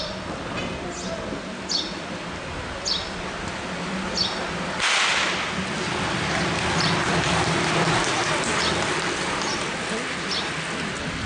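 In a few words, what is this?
bicycles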